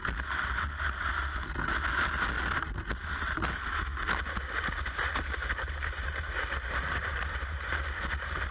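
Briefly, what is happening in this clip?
Cross-country skis gliding in classic tracks, heard through a camera mounted on the ski: a steady hiss of ski on snow over a low rumble.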